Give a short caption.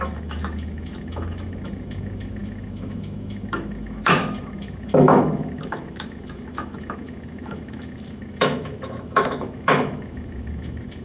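Scattered clinks and knocks of hand tools and metal parts handled on a wooden workbench.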